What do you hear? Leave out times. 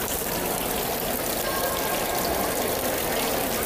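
Steady wash of echoing room noise in a large museum hall with a faint murmur of distant voices, over which a graphite pencil scratches lightly on sketchbook paper.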